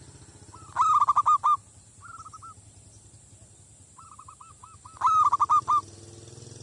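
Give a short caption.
Zebra dove (merbok) cooing: repeated phrases of rapid staccato notes, some loud and long, others short and faint between them.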